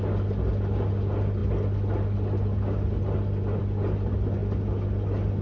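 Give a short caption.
Miele W1 front-loading washing machine running a cottons wash with a full load.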